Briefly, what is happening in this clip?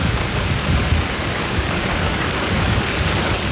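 Hail and heavy rain pelting wet concrete pavement: a loud, dense, steady hiss of impacts, with low rumbles swelling and fading beneath it.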